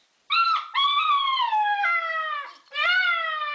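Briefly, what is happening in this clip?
Alaskan malamute puppy howling and 'talking': a string of about eight high, wavering yowls that rise and fall in pitch, set off by a creaking door in a TV commercial. Quieter rising creaks sound between the calls.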